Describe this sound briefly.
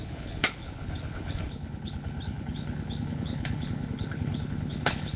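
Dry tree branches snapped by hand: a series of about ten sharp cracks at irregular intervals.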